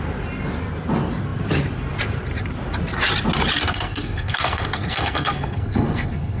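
Handling noise from TB6600 stepper-driver modules with metal heat-sink housings knocking and clicking against each other in the hands. There are a few single clicks, then a dense cluster of sharp clacks from about three to five and a half seconds in.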